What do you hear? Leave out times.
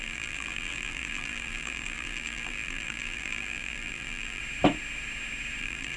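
Warm water poured from a saucepan into a metal tray, a faint trickle under a steady background hiss.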